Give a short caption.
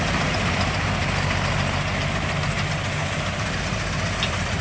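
John Deere 5310 tractor's diesel engine running steadily while it powers a tractor-mounted combine harvester cutting paddy.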